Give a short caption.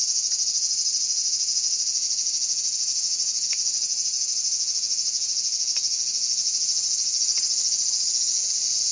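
Loud, steady, high-pitched drone of a summer insect chorus, with a few faint clicks underneath.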